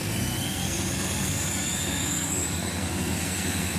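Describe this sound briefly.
Turbocharged diesel engine of a tracked rice-field machine labouring in sticky mud, with a high turbo whistle over the engine note.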